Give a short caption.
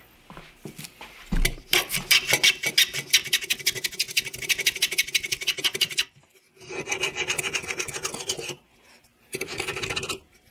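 Hand plane shaving a small pine strip on a wooden workbench: a series of separate scraping strokes.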